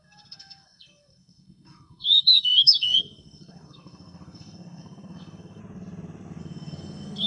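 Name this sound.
pied bush chat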